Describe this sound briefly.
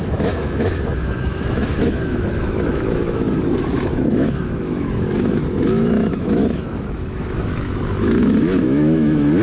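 Enduro motorcycle engine under riding load, its revs rising and falling again and again as the throttle is worked.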